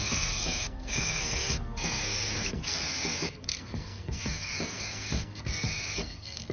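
Aerosol can of K2 high-temperature brake caliper paint spraying in a series of short hissing bursts, each up to about a second long, laying the first coat of red paint onto a brake caliper.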